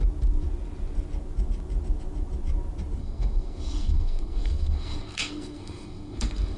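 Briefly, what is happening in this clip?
Pen tip scratching a small colour swatch on paper.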